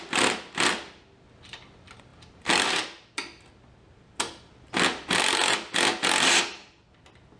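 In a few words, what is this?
impact wrench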